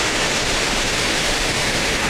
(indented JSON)
{
  "title": "Hunting Island, SC, USA - Hunting Island South Beach",
  "date": "2021-12-26 15:39:00",
  "description": "Gentle ocean surf on Hunting Island State Park's south beach. The wind and currents were calmer than usual on this day. People can be heard walking past the rig, and sounds from behind the recorder can be heard.\n[Tascam Dr-100mkiii & Primo EM-272 omni mics]",
  "latitude": "32.36",
  "longitude": "-80.44",
  "timezone": "America/New_York"
}